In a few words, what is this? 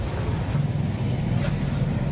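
hammer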